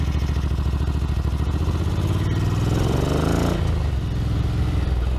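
Ducati 900SS bevel's air-cooled 90-degree V-twin running under way on the road. Its pitch rises for a little over a second, then drops sharply about three and a half seconds in, as at a gear change, and runs steady until it cuts off suddenly near the end.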